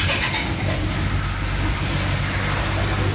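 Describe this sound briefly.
Steady rain pattering on a sheet of shallow floodwater over dirt ground, with scattered distinct drop ticks.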